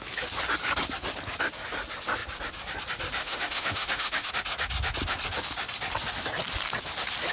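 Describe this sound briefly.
Dog panting quickly and steadily, a rapid regular rhythm of breaths that comes and goes in strength.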